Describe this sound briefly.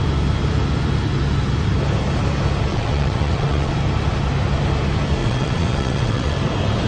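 Helicopter engine and rotor noise: a steady, unchanging drone, strongest in the low range.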